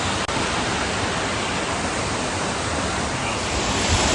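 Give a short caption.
A small waterfall pouring down a steep rock face.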